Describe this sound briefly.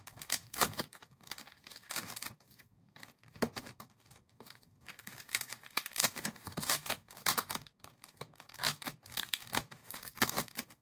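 Crinkly foil-lined plastic snack-bag-style album pouches being torn open and handled, in repeated bursts of rustling and tearing with short pauses between them.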